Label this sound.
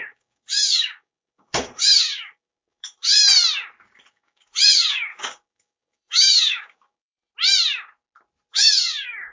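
kitten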